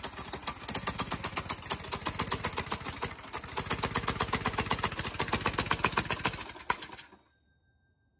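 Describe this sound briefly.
Small go-kart engine running very loud through a brass trumpet fitted as its exhaust.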